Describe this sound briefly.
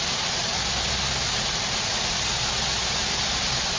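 Steady rushing roar of fast white-water river rapids.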